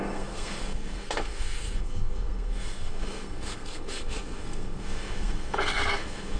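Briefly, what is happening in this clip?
Kitchen knife and hands working raw fish slices on a wooden cutting board: three short scraping rubs.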